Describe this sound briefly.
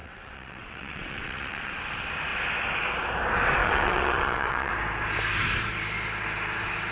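A vehicle driving along a road.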